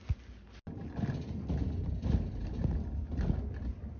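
Shopping cart rolling over a store floor, with a low rumble from the wheels and irregular knocks and rattles from the wire basket. The sound drops out for an instant about a second in, then carries on.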